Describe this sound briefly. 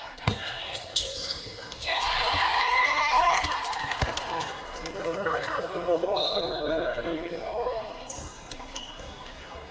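Women's basketball game sound in an arena: a basketball bouncing on the hardwood court amid players' and bench voices calling out.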